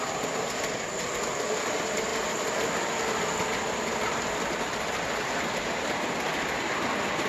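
Vintage 1937 O scale Pennsylvania GG1 electric model locomotive, cast bronze, running steadily while pulling cast-aluminum passenger cars on outside-third-rail track: a continuous rolling noise of metal wheels on the rails.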